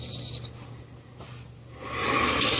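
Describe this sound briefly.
Ralf Aust 5/8 round-point straight razor scraping through lathered stubble on the neck in many short strokes.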